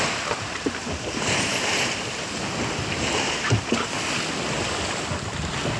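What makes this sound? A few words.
boat hull wash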